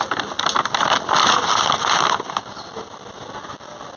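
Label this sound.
paper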